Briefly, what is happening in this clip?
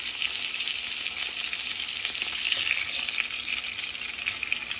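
Tuna steaks searing in olive oil in a nonstick frying pan: a steady, crackling sizzle.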